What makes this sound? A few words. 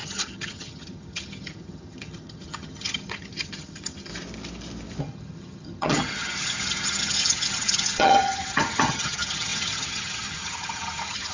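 plastic packaging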